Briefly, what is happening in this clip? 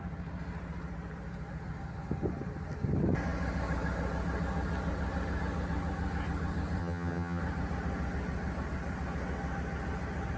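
Diesel engine of a ČSD class T 679.1 locomotive, a two-stroke V12, running with a steady throb as the locomotive moves past.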